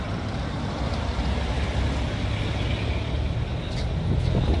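A bus driving past on a cobbled street, its engine running with a steady low rumble.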